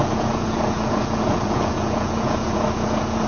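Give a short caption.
Volvo B9TL double-decker bus's diesel engine idling steadily.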